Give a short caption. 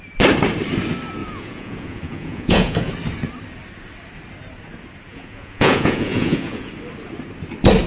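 Aerial firework shells bursting overhead.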